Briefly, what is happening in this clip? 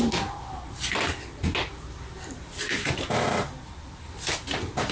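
Irregular clicks, taps and rustles of things being handled during kitchen preparation, a dozen or so scattered short sounds with pauses between them.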